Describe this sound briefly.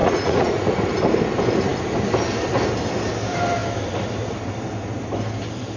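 A Meitetsu 7700 series electric train approaches and passes close by as it pulls into the station.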